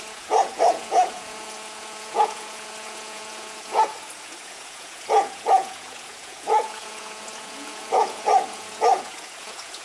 the Bilina creek next to the farmhouse with geese, chicks, cars and cows and a dog and electromagnetic pollution.